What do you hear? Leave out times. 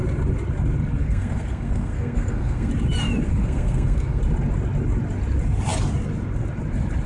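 Car driving along a rural road, heard from inside the cabin: a steady low rumble of engine and tyres.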